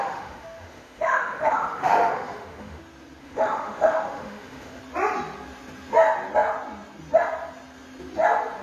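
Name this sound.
dog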